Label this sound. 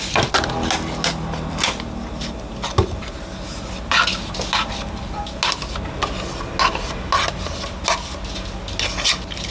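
knife chopping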